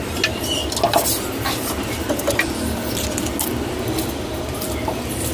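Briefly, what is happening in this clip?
Cloth pad rubbing wood polish along a wooden plank.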